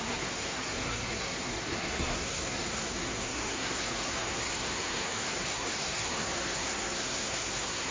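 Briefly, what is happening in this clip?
Petrol running out of a corrugated hose and splashing onto a concrete floor, a steady hiss; it is being poured out to check the fuel for water.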